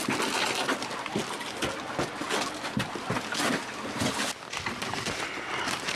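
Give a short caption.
Clothing, hands and boots scraping and scuffing against sandstone as a person crawls and squeezes through a narrow rock crevice: a run of irregular short scrapes and knocks.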